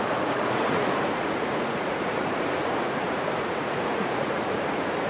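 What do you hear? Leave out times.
River rapids running: a steady rush of whitewater, its level and tone changing abruptly a few times.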